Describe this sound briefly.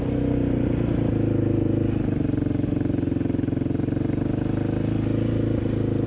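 Off-road vehicle engine running loud and close at a fairly steady speed.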